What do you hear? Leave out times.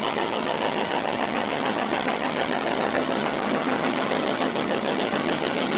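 BR Standard Class 4 2-6-0 steam locomotive working a train uphill, its chimney exhaust beating in a rapid, even rhythm. The sound grows louder as it nears and passes.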